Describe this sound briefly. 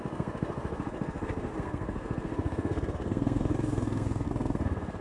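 Coleman BT200X mini bike's small single-cylinder engine running steadily under way.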